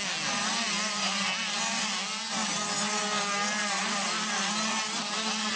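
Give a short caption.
A pack of motocross bikes racing, many engines revving and changing pitch at once in a dense, wavering drone.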